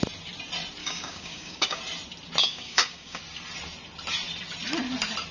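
Metal spoons clinking against ceramic bowls and plates, about half a dozen sharp clinks and taps, over a steady background hiss.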